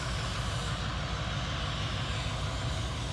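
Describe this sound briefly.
Diesel switcher locomotive's engine running at idle, a steady low rumble.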